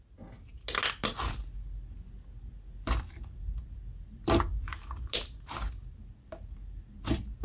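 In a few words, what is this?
slime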